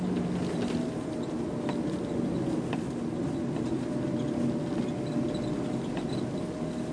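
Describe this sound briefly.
Car driving at steady road speed: a continuous low engine hum and tyre noise on the road, with the engine's pitch drifting gently as the speed changes.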